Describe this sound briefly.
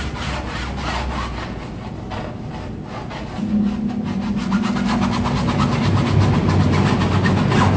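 A paintbrush scrubbing paint onto a large canvas: quick, repeated scratchy strokes of the bristles rubbing the surface.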